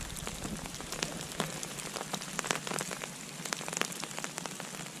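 Rain falling on an umbrella overhead: a steady hiss of rain with many irregular sharp taps of drops hitting the fabric.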